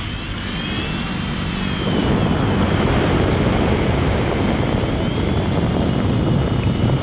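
Wind rushing over an action camera's microphone in paraglider flight: a steady low rush, with faint high whistles that rise and fall.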